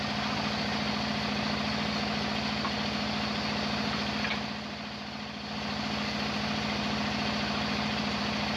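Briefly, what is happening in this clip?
Large sawmill band saw running with a steady hum while a log is fed through its blade.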